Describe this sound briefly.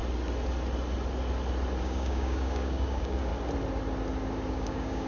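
A 1995 Toyota 4Runner's V6, freshly tuned with new iridium spark plugs, distributor cap, rotor and plug wires, is heard from inside the cabin pulling away.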